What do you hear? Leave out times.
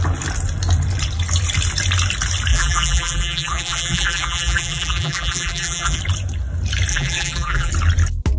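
Palm nut juice poured from a bowl through a metal mesh sieve into a pot of broth, splashing and trickling steadily.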